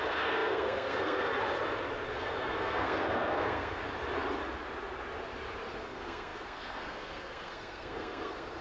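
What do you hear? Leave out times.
Boeing 737-800's CFM56-7B turbofan engines at takeoff thrust during the takeoff roll: a continuous jet rush with an uneven, pulsing texture.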